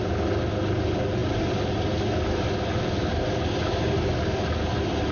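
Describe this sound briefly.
Cheap electric drill running steadily, driving a bicycle chain round a homemade chain cleaner so that the chain runs rattling over its roller and metal brush. A bit noisy, with the drill's hum under the chain's clatter.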